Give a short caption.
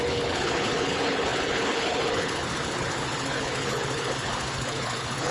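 Stainless-steel tabletop conveyor running: a steady hum from its DC gearmotor under an even rattle of the tabletop chain belt, with a few louder swells along the way.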